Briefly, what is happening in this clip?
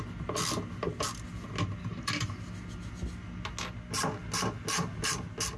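Hand tools on the mounting hardware of a catamaran's steering-gear track as it is unbolted and pulled out: a run of sharp metal clicks and scrapes in quick clusters.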